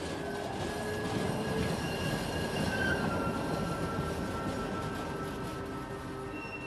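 Train running on rails, its wheels squealing in one long high steady tone that dips slightly in pitch about three seconds in, over the rumble of the carriage.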